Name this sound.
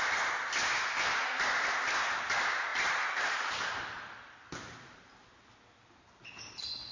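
crowd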